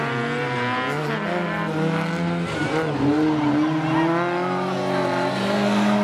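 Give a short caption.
Rally car engine revving hard through a bend, its pitch repeatedly rising and falling with throttle and gear changes as the car passes close by.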